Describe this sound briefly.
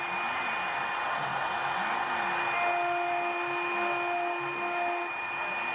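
CNC engraving machine's spindle running at high speed while its small cutter engraves a brass seal. It is a steady whine over a hiss, and a few of the tones in it cut in and out.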